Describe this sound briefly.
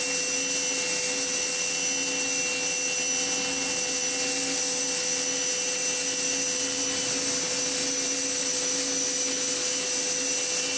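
Spindle of an Okuma MB-5000HII horizontal machining centre running at a steady high speed: a constant high whine with several steady tones over an even hiss.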